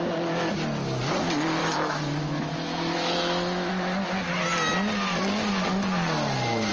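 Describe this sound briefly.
Talbot Samba F2000 rally car engines running at high revs through corners.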